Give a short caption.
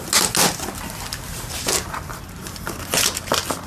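Cardboard packaging and plastic wrap being handled.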